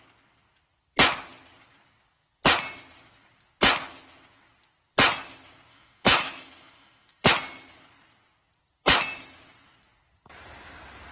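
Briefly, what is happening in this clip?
Smith & Wesson M&P9 Shield Plus Performance Center, a ported 9mm micro pistol, firing about seventeen single shots.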